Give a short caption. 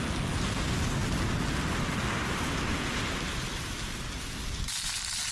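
Wind buffeting the microphone over surf on the beach.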